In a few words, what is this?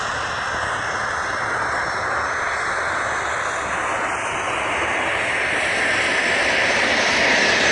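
airplane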